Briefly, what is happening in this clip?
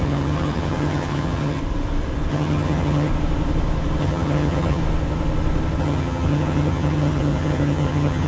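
Steady engine drone of a tanker truck heard from inside the cab, unchanging throughout.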